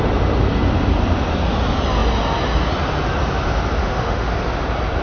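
Jet airliner engines running, a steady rumble heavy in the low end with a faint whine above it about halfway through.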